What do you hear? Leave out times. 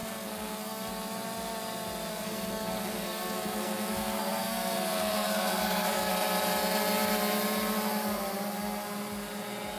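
DJI Phantom Vision 2 quadcopter's four propellers whining steadily as it flies low, the pitch wavering slightly.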